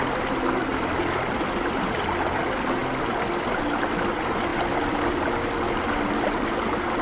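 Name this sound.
waterfall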